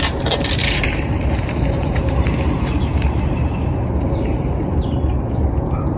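A brief loud rush of noise in the first second as a bicycle passes close to the microphone. Then a steady low outdoor rumble with a few faint bird chirps.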